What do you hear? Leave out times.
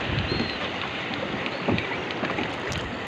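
Wind buffeting the microphone over the steady wash of sea water around a small fishing boat.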